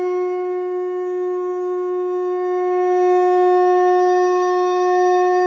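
A conch shell blown in one long, steady note that grows a little louder about halfway through.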